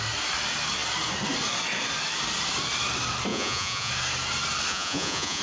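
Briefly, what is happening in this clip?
Several Kyosho Mini-Z RC cars racing, their small electric motors whining and gliding up and down in pitch as they speed up and slow down.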